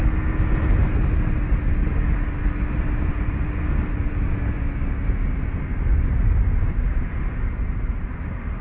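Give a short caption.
KTM Duke 200's single-cylinder engine running at highway cruising speed, its note sinking slowly lower as the bike eases off from about 99 to 82 km/h. Heavy wind rush on the handlebar-mounted microphone is mixed in.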